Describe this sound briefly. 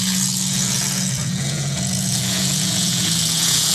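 Several demolition derby cars' engines running and revving at once, the pitch rising and falling as the drivers gun them.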